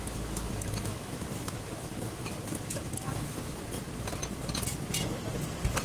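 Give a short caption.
Wire noodle strainer and chopsticks clicking against ceramic bowls and a steel pot as blanched greens and noodles are shared out into bowls, a few separate clicks spread through, over a steady low rumble.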